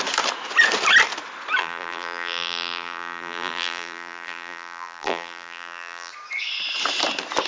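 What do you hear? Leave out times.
Brown hen flapping her wings in loud irregular bursts and squawking while being lifted out of a plastic pet carrier and held up by hand.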